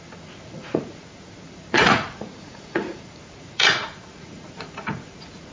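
Scattered light clicks and metal clinks of a circular saw being handled while its bevel lock knob and nut are tightened, with two louder clinks about one and a half and three and a half seconds in.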